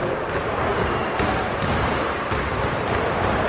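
Basketballs bouncing on a hardwood gym floor amid the steady din of a busy gymnasium.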